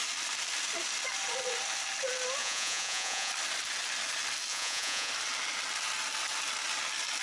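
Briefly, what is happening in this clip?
Sliced onion, potato and carrot sizzling as they are stir-fried in a stainless steel pot, with a wooden spatula stirring and scraping through them.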